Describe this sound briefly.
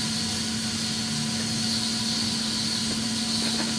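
Self-serve car wash high-pressure wand spraying water over a car, a steady hiss over a low hum.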